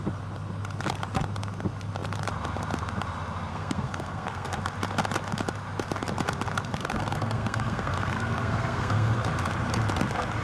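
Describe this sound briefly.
Rain and wind-blown drops striking a waterproof camera housing in a dense, loud rattle of clicks, over storm rain.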